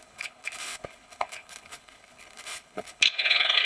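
A few faint clicks as the screw cap of a plastic body-lotion tube is twisted off, then, near the end, a sharp click and a brief clatter as the small cap is dropped onto a wooden tabletop and settles.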